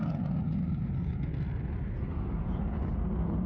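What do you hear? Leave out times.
A B-1B Lancer bomber's four afterburning turbofan engines running at high power during a takeoff run and low passes.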